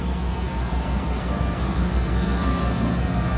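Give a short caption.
Oilfield compressor package running steadily: the engine and compressor thrum with a fast, even beat.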